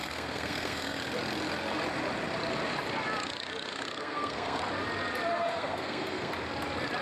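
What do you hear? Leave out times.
Racing kart engines running around the circuit, their pitch repeatedly rising and falling as the karts accelerate and brake through the corners. Unclear voices run underneath.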